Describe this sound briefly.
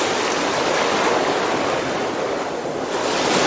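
Small waves breaking and washing up on a sandy beach.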